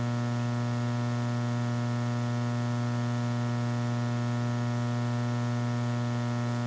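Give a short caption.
Steady electrical mains hum: a low, unchanging drone with a stack of overtones, and nothing else on top.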